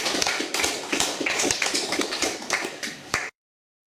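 Audience clapping by hand, dense and irregular, with single claps still standing out. It cuts off suddenly about three and a half seconds in.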